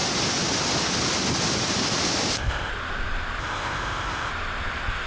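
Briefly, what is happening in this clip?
Heavy-flow waterfall.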